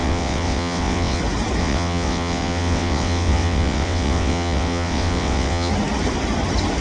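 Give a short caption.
Steady low rumble of background road traffic, heaviest in the deep bass, with no distinct events.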